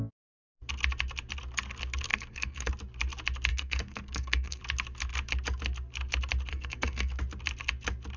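Fast typing on a computer keyboard, many quick keystrokes running for about eight seconds over a low steady hum, starting about half a second in and cutting off abruptly.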